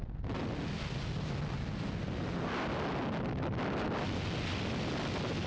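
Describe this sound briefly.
Freefall wind rushing hard over a helmet camera's microphone as a skydiver falls after leaving the aircraft.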